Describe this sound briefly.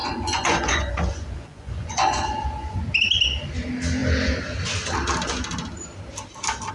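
European goldfinch twittering.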